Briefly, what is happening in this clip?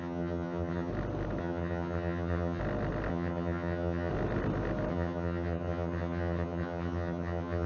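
Semi truck's diesel engine droning steadily at cruising speed, with tyre and road noise, heard inside the cab.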